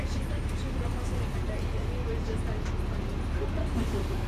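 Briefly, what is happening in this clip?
Cabin sound of a NABI 40-foot suburban transit bus under way.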